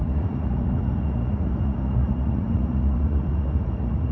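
Class 399 Citylink electric tram-train moving past on street track as it pulls away: a steady low rumble with a hum running through it.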